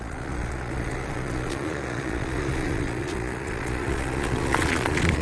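Steady rumble of distant road traffic heard from a hilltop, with a faint held low hum. Wind rushes over the microphone, growing stronger near the end.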